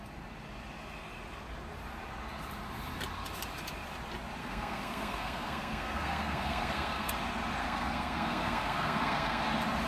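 A car pulling up close by: its engine and tyre noise grows gradually louder over a low steady rumble. A few faint clicks come in the middle.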